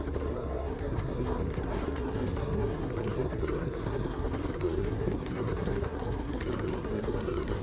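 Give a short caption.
Mountain bike coasting downhill at speed: a steady loud rush of wind and tyre noise with a constant hum running through it, and faint small clicks and rattles from bumps.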